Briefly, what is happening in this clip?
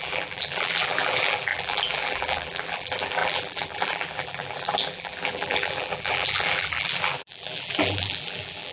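Chhana (cottage-cheese) balls frying in hot oil in a kadai.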